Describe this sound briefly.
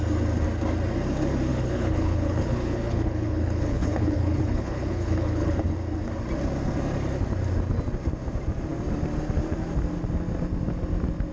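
ATV engine running as the machine is ridden along a rough dirt trail.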